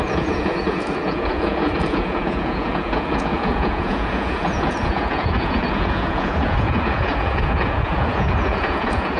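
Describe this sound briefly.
Steam-hauled passenger train rolling across a viaduct.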